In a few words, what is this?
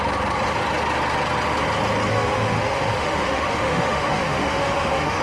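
diesel engine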